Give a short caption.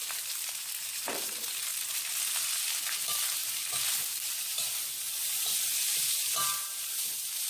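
Cooked rice sizzling in a hot wok as it is stir-fried, with a steady frying hiss under frequent scrapes and knocks of the spatula against the wok, some strikes ringing briefly.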